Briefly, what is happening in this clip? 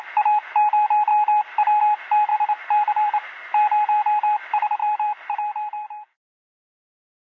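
Morse code beeps over radio hiss.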